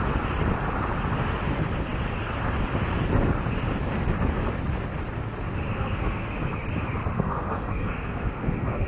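Steady wind noise buffeting the microphone on the bow of a Linssen Grand Sturdy 34.9 AC motor yacht under way, over the rush of water along its hull.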